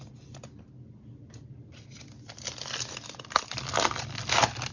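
A foil wrapper on a 2021 Illusions football card pack being torn open and crinkled by hand, in a run of crackling bursts over the last couple of seconds. Faint clicks of cards being handled come before it.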